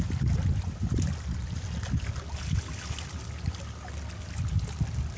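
Gusty wind rumbling on the microphone over small waves lapping and trickling among the boulders of a rock breakwater.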